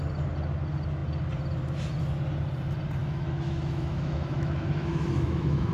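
Approaching commuter train's locomotive engine: a steady low drone that grows slightly louder, with a higher steady tone joining about halfway through.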